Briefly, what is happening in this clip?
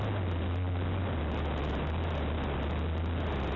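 Honda Prelude's four-cylinder engine running hard on a dirt race track.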